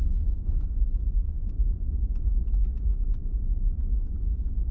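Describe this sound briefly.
Steady low rumble of a Ford Raptor pickup driving at low speed along a lane, heard from inside the cab, with scattered faint ticks.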